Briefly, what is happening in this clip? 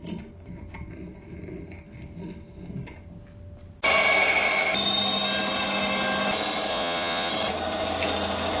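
Woodworking sounds: a hand carving tool scraping and clicking quietly on wood.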